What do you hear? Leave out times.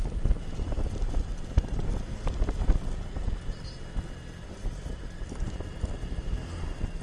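Motorbike engine running while riding, with heavy wind noise buffeting the microphone.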